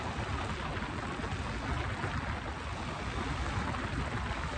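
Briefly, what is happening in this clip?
Wind rushing over the handlebar-mounted microphone of a moving motorcycle, with the bike's engine and tyre noise underneath as it rides over grass.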